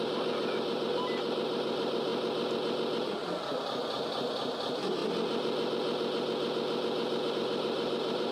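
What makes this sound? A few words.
RC fire truck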